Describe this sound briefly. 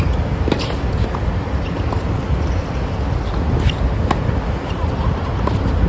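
Tennis rally on an outdoor hard court.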